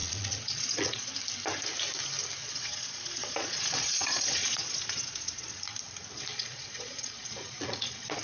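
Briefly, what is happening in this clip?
Boiled potato chunks sizzling in hot oil in a kadai, with a spatula scraping and clicking against the pan as the fried pieces are lifted out, the activity coming louder in a few spells.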